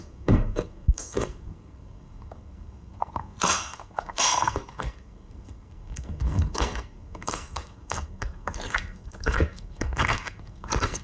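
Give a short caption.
Glittery slime being stretched and squeezed by hand: irregular sticky crackling and tearing sounds in uneven bursts, with a few sharp clicks.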